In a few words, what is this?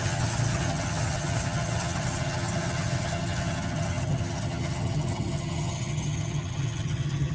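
tractor engine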